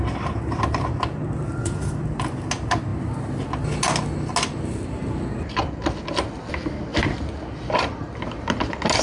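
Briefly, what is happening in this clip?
Socket wrench working the headlight mounting bolts of a Honda CD 70 motorcycle: scattered light metal clicks and clinks of the socket and tool.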